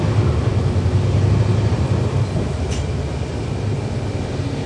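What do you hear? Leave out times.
Cummins ISL9 inline-six diesel of a NABI 40-foot transit bus, heard from inside the bus, running under load with a deep drone.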